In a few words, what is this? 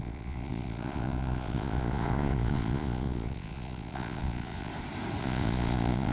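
ocean waves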